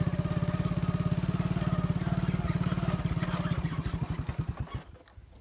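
Small motorcycle engine running with a fast, even exhaust beat; the beat slows toward the end and stops about four and a half seconds in.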